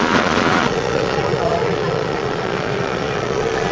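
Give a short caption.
Diesel engine of a Volvo EW200 wheeled excavator running steadily.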